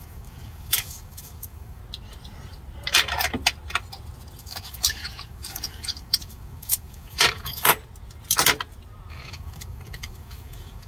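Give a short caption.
Scattered small clicks and clinks of paint bottles, a stirrer and a metal can of lacquer thinner being handled on a workbench.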